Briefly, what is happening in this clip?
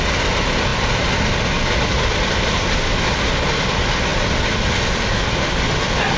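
Steady rumbling outdoor background noise.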